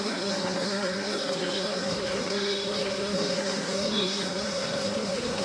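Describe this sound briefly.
Aquarium waterfall and its water pump running: steady trickling water over a constant motor hum.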